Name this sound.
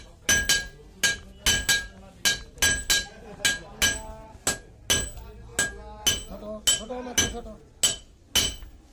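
hammer on anvil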